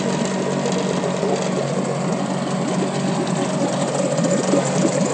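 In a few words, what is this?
outboard motor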